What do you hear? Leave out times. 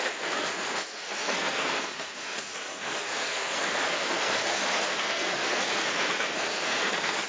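Freight train cars rolling past close by: loud, continuous wheel-on-rail rumble and clatter of tank cars, covered hoppers and boxcars going over the track.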